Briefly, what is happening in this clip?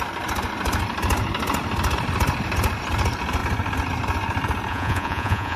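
Diesel tractor engine running steadily with a low, even pulse.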